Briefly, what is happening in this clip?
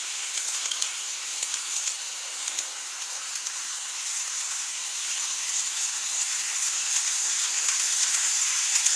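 Model 813 series electric train running along the layout track.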